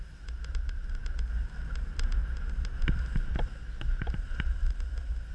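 Wind buffeting the microphone of a skier's action camera during a descent over snow, a steady low rumble, with a scatter of sharp clicks and crunches from about half a second in.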